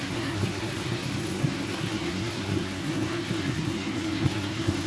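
Background noise of an old film soundtrack: steady hiss and a low hum that wobbles in pitch for a couple of seconds in the first half, with scattered faint crackles.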